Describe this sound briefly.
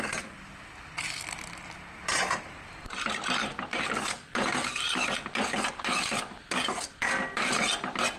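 Steel ladle scraping and clinking against a stainless steel pan while stirring thick, bubbling jaggery syrup as it cooks down.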